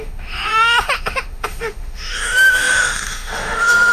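Young child crying: a rising wail about half a second in, short broken sobs, then a long held cry and another wail starting near the end.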